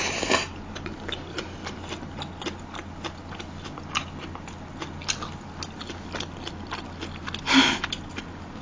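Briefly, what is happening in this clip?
Close-miked chewing of seafood scallion pancake, with many small wet mouth clicks.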